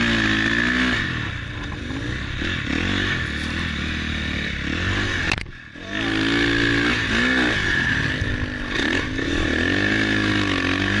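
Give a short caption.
KTM single-cylinder four-stroke dirt bike engines revving up and down under throttle, over and over.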